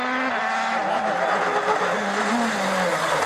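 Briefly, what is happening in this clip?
World Rally Cars' 1.6-litre turbocharged four-cylinder engines driven hard through a bend, one car after another, the engine note rising and falling again and again with gear changes and braking.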